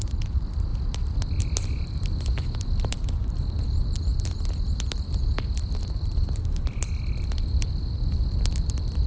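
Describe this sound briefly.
Campfire of burning logs crackling, with sharp irregular pops over a low steady rumble.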